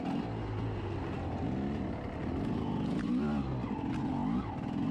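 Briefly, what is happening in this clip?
Two-stroke enduro motorcycle engine, heard from the rider's own bike, revving up and falling back again and again as it is ridden over a rough forest trail.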